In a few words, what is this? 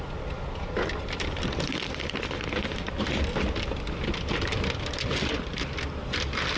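plastic wrap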